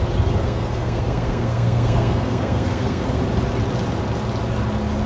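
Steady rush of strong wind and breaking ocean surf, with a low rumble of wind on the microphone.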